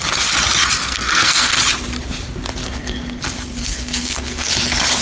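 Paper crinkling and tearing in short irregular crackles as an advent calendar is opened to take out the day's card, with a sharp click at the start and a quieter pause in the middle.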